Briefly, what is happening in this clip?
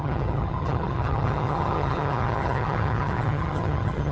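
Train moving on rails.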